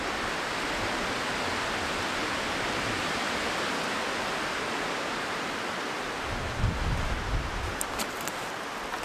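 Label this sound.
wind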